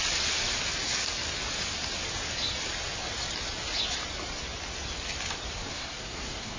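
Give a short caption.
Outdoor nature ambience: a steady hiss with scattered short high bird chirps.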